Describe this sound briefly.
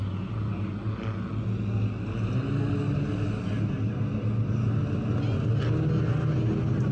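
A pack of about twenty hobby stock race cars running together in two-wide formation, their engines a steady drone that grows louder as the pack comes around toward the grandstand.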